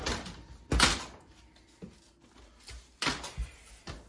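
Electric oven door knocking and clunking as it is worked onto its hinges and lowered closed: a series of sharp knocks, the loudest about a second in.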